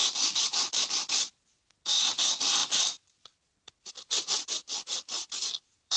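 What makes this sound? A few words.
sanding block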